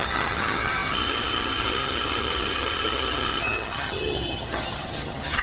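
Electric countertop blender (mixer-grinder) motor running at speed, blending a milkshake, with a steady high whine; the motor note shifts lower about two-thirds of the way through.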